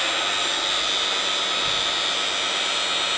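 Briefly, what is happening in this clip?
An RC dump truck's hydraulic tipping system, the pump whining steadily while the telescopic cylinder extends and raises the tipper body. It starts suddenly and cuts off suddenly when the body reaches full tilt.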